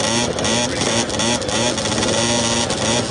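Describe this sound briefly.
Engines of 50cc mini dirt bikes revving hard as they launch off a motocross starting gate and pull away, in a string of short clips. Some stretches pulse quickly and unevenly, others hold a steady high note.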